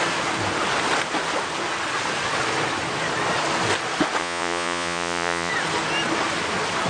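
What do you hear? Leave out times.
Steady rushing wash of water and surf, waves breaking against a rock jetty, with no distinct engine sound.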